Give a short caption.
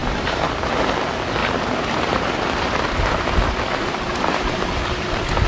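Steady rain falling, with scattered individual raindrops ticking.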